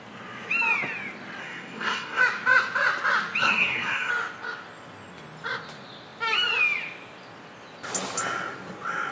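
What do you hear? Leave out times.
Common raven calling in runs of quick, repeated croaking calls.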